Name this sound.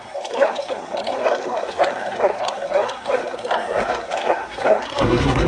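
dog drinking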